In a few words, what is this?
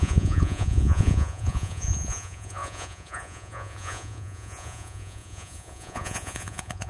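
dog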